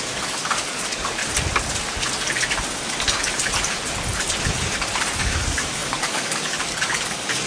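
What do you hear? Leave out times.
Steady rain falling, heard as an even hiss dotted with many small drop ticks.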